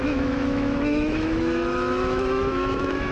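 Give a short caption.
Motorcycle engines accelerating and revving.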